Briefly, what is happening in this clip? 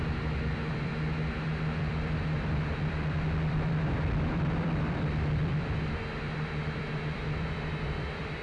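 A multirotor drone's electric motors and propellers, heard up close from on board, give a steady droning hum with a high whine above it. The pitch shifts slightly as the drone flies.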